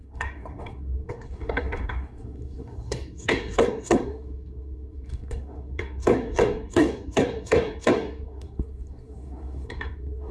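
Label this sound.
tool knocks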